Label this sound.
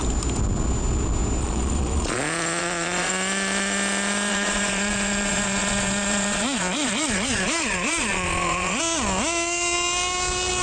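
RC car engine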